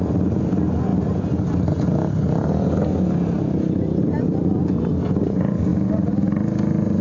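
Motorcycle engines running steadily at idle, with people talking over them.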